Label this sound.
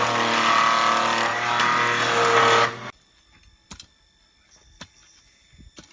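woodworking machine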